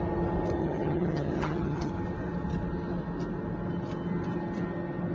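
Automatic wonton-wrapper machine running: a steady mechanical hum with light clicks every fraction of a second.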